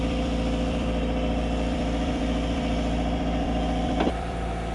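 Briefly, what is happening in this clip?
Geoprobe drill rig running while drilling into the ground.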